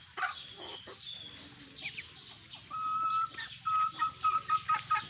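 Chickens clucking as they feed. Scattered calls at first, then from about halfway a fast run of sharp repeated clucks, several a second, growing louder toward the end.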